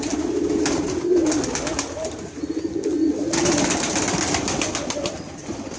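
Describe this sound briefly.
Many fancy domestic pigeons cooing together, overlapping low warbling coos.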